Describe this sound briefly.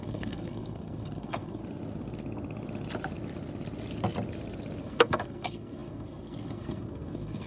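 Gill net with plastic floats being hauled and handled on a small wooden boat's deck: scattered sharp knocks and taps as the net, floats and a caught fish hit the boards, over a steady low hum.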